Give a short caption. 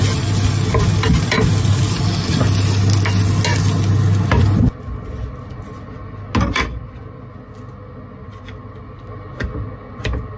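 Red bell pepper and garlic sizzling loudly in a frying pan while being stirred with a wooden spatula, with a low hum under it.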